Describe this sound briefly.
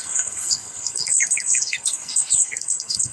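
Baya weavers chirping and chattering around their nests over a steady high insect buzz.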